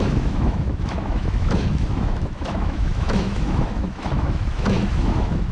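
Wind buffeting the boat-mounted camera microphone as a rowing shell moves at race pace, with water rushing along the hull. Short knocks and splashes from the oars recur through the rowing strokes.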